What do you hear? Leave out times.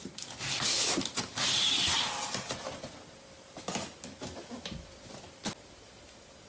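Cardboard bike box being opened and plastic wrapping crinkling and rustling as it is pulled off a carbon road-bike frame.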